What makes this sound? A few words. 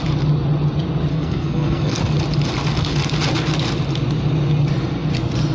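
plastic bag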